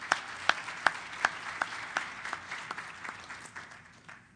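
Audience applauding, with one person's claps close to the microphone standing out at nearly three a second. The applause dies away about four seconds in.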